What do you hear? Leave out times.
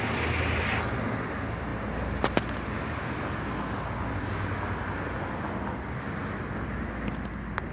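Steady low engine rumble outdoors that swells and fades, with the drone of aircraft high overhead blending into street-traffic noise.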